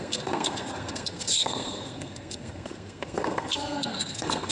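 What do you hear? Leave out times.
Tennis rally on a hard court.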